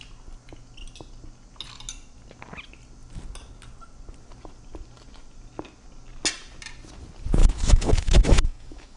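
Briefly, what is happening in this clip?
Close-up chewing and wet mouth sounds of someone eating rice, sardines and green beans, with scattered small clicks and crunches.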